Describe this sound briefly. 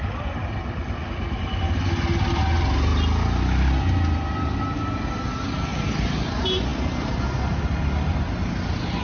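Busy road traffic passing close by: the engines of trucks, motorcycles and auto-rickshaws going past, with horn toots now and then.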